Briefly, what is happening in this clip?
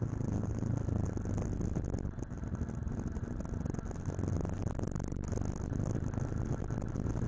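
Motorcycle engine running at a steady cruise under heavy wind and road noise, heard from a camera mounted on the moving bike.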